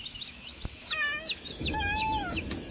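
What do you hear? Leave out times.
Young chickens peeping.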